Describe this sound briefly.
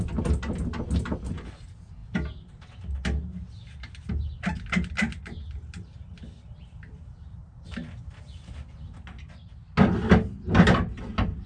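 Benchtop drill press running and drilling a hole.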